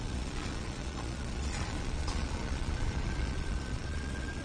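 Steady low engine rumble on a car ferry's vehicle deck as cars and a motorbike drive off over the ramp, with two sharp clanks about one and a half seconds in.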